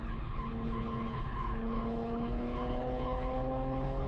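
BMW E46 M3's S54 straight-six on track, heard from inside the car. It holds a steady note, then climbs in pitch as the car accelerates over the last two seconds or so, with the tyres squealing through the first part.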